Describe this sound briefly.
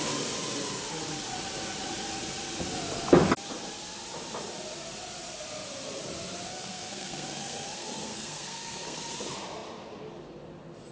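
Pneumatic rivet gun with a button snap riveting an aircraft fuselage frame.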